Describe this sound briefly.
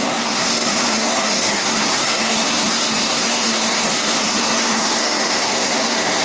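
Robot vacuum cleaner running on a tiled floor: a steady motor and fan whine with the hiss of suction, even in level throughout.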